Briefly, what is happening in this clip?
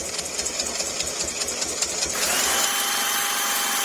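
Electric sewing machine stitching a hem, the needle running in a fast, even rhythm under steady foot-pedal control.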